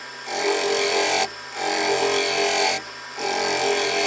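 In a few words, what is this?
wood lathe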